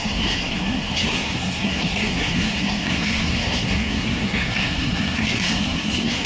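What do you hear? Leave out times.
Pakistan Railways passenger coaches rolling past, their wheels clicking and knocking irregularly over the rail joints.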